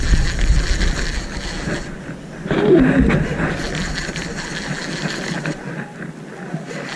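Handling noise of a fishing rod and reel held right against the microphone, over a steady hiss of wind, with a short voice sound falling in pitch about two and a half seconds in.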